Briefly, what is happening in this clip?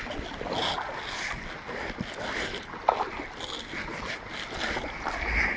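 Kayak paddle blades dipping into calm lake water, with a steady rhythm of splashes and drips and a few sharp knocks.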